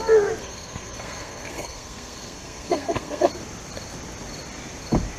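Insects chirring steadily in the background. A couple of brief voice sounds come through, and there is a low thump about four and a half seconds in.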